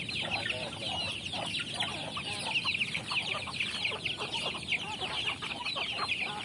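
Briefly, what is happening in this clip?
Free-range chickens clucking and calling without a break, a dense high chatter of many birds.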